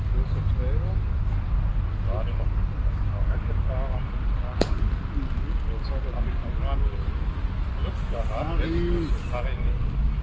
essen, city park, boule player
In the evening a group of men playing boule on the foot path.
The sound of the players comments, the clicking metall balls, a jogger passing by and some pigeon calls.
Projekt - Klangpromenade Essen - topographic field recordings and social ambiences
Essen, Germany, 9 June, ~23:00